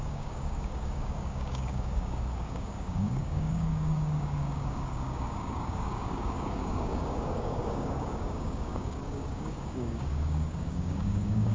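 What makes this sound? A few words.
insects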